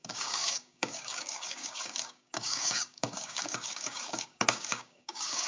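A metal utensil briskly stirring sour cream and sugar in an enamel bowl, scraping against the bowl in runs of rapid strokes broken by short pauses.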